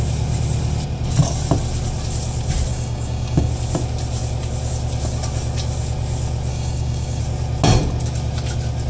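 Stainless steel mixing bowls being handled while oil is smeared inside them: a few faint light clinks, then one sharp clank of a steel bowl against the glass stovetop about seven and a half seconds in, over a low steady hum.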